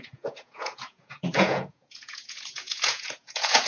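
Hockey card pack wrappers crinkling and tearing as packs are opened by hand, with cards rustling, in short irregular bursts that are loudest about one and a half seconds in and again near the end.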